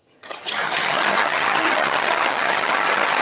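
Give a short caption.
Audience applauding in the hall.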